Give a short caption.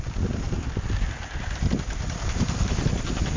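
Aster Gauge One live-steam model of a Bulleid 'Battle of Britain' class locomotive running with a 17-coach train.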